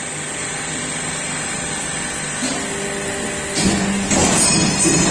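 Press brake working: a steady machine hiss, which grows louder with a low steady hum about three and a half seconds in as the steel sheet is bent.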